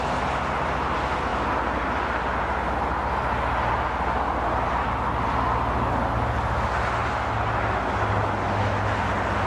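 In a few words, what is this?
traffic and train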